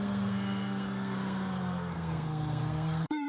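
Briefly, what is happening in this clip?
Polaris 500 snowmobile's two-stroke engine running steadily at speed, heard from the seat.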